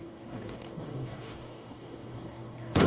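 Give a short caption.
A steady low hum under faint rustling handling noises.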